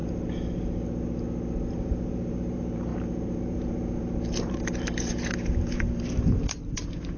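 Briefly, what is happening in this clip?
A car engine idling steadily, with scattered light clicks and rustles of a plastic water bottle and gear being handled.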